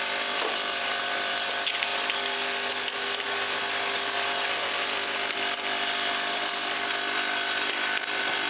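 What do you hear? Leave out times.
Bottle filling and capping machine running: a steady mechanical whir of motors and feeders with several constant tones, and a few sharp clicks from the bottles and parts.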